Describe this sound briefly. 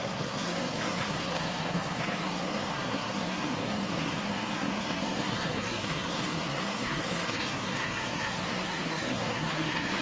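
Tractor engine running under load to drive a forestry mulcher with free-swinging forged steel hammers on a spinning rotor, shredding brush and branches; a steady, loud mix of engine and rotor noise.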